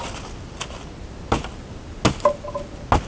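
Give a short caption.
Estwing E14A sportsman's axe chopping into a wooden stick.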